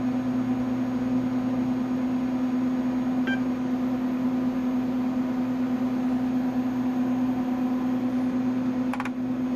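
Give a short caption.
PDP-8/M minicomputer running steadily, its cooling fans and power supply giving a constant hum.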